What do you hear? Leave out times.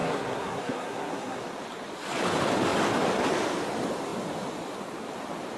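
Sea waves washing in.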